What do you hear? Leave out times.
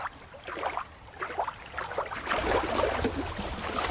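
Small irregular splashes and lapping of water.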